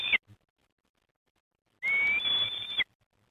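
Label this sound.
kite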